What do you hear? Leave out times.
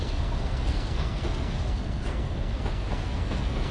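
Freight train wagons rolling past close by: a steady rumble of steel wheels on the rails, with occasional clacks over rail joints.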